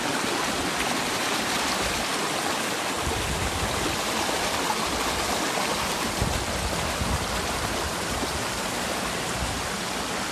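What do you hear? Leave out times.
Shallow stream water rushing and splashing over granite slabs, a steady close-up rush.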